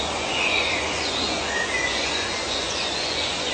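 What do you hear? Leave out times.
Nature ambience.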